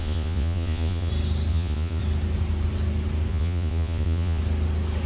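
A steady low engine hum, with a few faint high chirps near the end.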